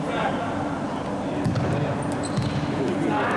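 Voices of players and onlookers echoing in an indoor sports hall, with a few sharp thuds of a futsal ball being kicked and bouncing on the hard floor, the loudest near the end.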